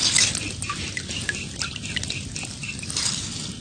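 Water dripping and trickling around a mesh fish trap being handled, with many small scattered drops and a couple of brief splashy swells.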